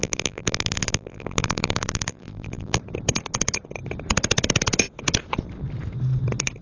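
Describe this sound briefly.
Steel cold chisel scraping and clicking against a rusted nut as it is pried round, with loose rust grating. The roughly 100-year-old nut is spinning freely off its bolt.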